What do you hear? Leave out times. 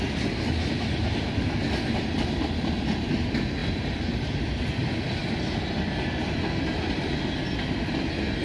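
Freight cars of a long mixed freight train rolling past at close range on steel wheels: a steady, even noise of wheels on rail, with faint thin high ringing tones above it.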